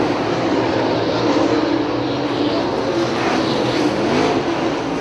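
Super late model dirt track race cars' V8 engines running hard in a pack, a steady drone whose pitch rises and falls as the cars race past.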